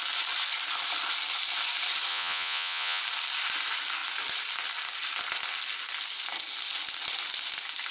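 Tempering sizzling steadily in hot sesame oil in a steel kadai, with curry leaves and asafoetida just added to mustard seeds, dals, peanuts and dried red chillies. A flat metal ladle stirs it, giving a few light scrapes and clicks.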